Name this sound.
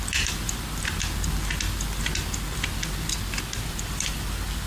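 glue gun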